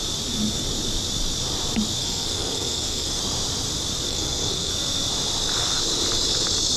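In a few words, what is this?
insects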